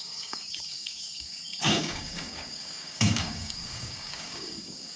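Two sudden knocks about a second and a half apart, a goat bumping against the wooden boards and wire panel of its pen as it settles down, over a steady high insect trill.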